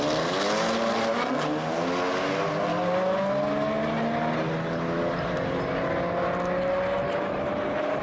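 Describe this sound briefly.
A Volkswagen Jetta GLI and a Mitsubishi Eclipse launching hard in a drag race and accelerating down the strip. Their engine pitch climbs and dips back several times as they shift gears.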